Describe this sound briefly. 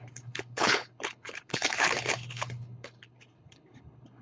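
Foil wrapper of an Upper Deck SPx trading-card pack being torn open and crinkled by hand.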